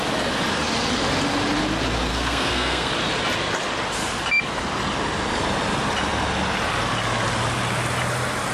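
Street traffic: cars passing on wet asphalt, a steady wash of tyre noise and engine hum.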